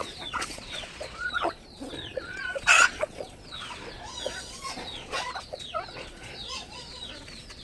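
Chickens clucking while feeding: a steady run of short, falling calls from several birds at once, with one loud, short squawk about two and a half seconds in.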